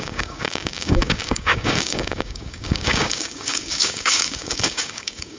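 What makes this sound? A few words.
rustling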